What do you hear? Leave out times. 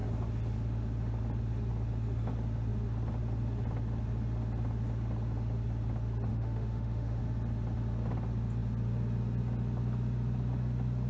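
Engine of an open three-wheeled roadster driving on rutted snowpack.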